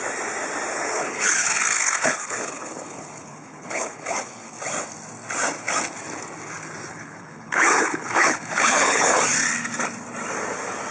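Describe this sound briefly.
Radio-controlled off-road buggy running over loose dirt in throttle bursts.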